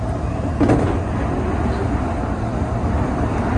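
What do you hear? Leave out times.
Odakyu 8000 series electric train running at speed, heard from the front cab.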